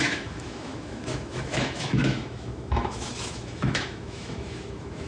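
A knife knocking on a cutting board while bell peppers are cut: about five separate knocks, irregularly spaced.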